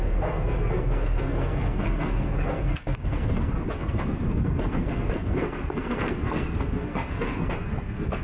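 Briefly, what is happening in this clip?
Passenger coach of a moving express train, its wheels clacking over junction points and rail joints, heard at the open door.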